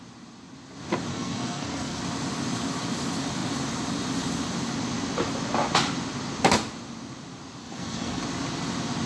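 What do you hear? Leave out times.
Steady low machine hum of a kitchen, with scattered clicks and knocks from handling at a sushi counter.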